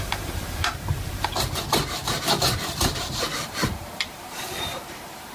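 A pine board being rubbed and scraped by hand to clean the waste off the ends of its joints: a few sharp clicks, then a quick run of irregular rasping strokes that eases off after about four seconds.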